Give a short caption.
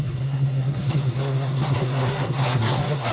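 A steady low machine hum runs underneath throughout. Over it, thick syrup pours from a spouted plastic pouch into a stainless steel stock pot of sauce.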